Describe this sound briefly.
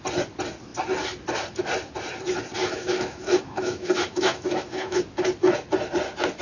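Paintbrush working acrylic paint onto a plastic coffee container: a fast, uneven run of faint soft ticks and scratches.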